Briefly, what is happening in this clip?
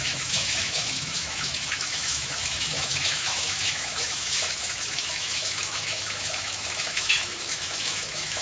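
Steady rain falling, a constant hiss dotted with many small drop ticks.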